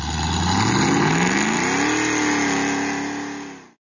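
An engine revving: its pitch climbs steadily for about two seconds, then holds at a steady high rev and fades out near the end.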